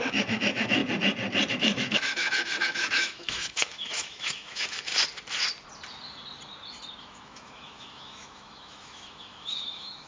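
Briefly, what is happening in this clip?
A wooden block being cut and shaped with tools: short passages that change between a steady tool sound and rapid back-and-forth sawing strokes through wood.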